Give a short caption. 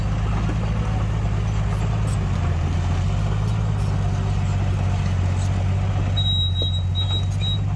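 Diesel engine of heavy earthmoving machinery running steadily, its pitch dipping briefly a few times. Short bursts of high-pitched beeping from a reversing alarm come through on and off.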